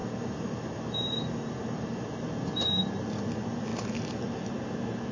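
Gas pump payment terminal giving two short high beeps about a second and a half apart, followed by a brief run of faint rapid ticking from its receipt printer, over a steady low hum.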